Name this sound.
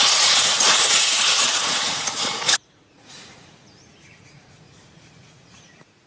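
sizzling pan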